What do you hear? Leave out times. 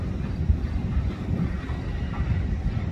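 Long Island Rail Road M7 electric multiple-unit train approaching, a low steady rumble of wheels on track. A high squeal comes and goes several times.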